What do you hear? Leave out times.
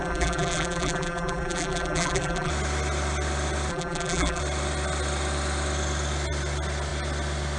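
John Deere 2025R compact tractor's three-cylinder diesel engine running steadily.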